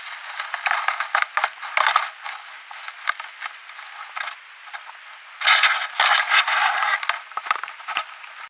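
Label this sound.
bear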